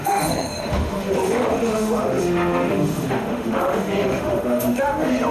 Pl. aux Roues, Auray, França - L'épicerie
FR: Ambiance dans un petit restaurant.
EN: Restaurant ambience.
Recorder : Tascam DR07 internal mics
France métropolitaine, France, February 2022